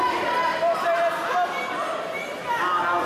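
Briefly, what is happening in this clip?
Many voices talking and calling out at once, an overlapping crowd chatter with no single clear speaker, echoing in a large sports hall.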